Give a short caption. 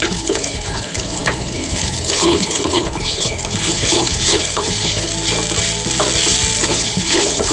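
Slotted metal spatula scraping and turning corn rice around a wide metal wok in a repeated stir-fry rhythm, over a steady sizzle of the rice frying in oil.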